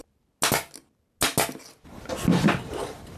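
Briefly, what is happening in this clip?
Pneumatic brad nailer firing into glued plywood panels: a series of sharp pops, many in quick pairs, with quieter knocks of wood between.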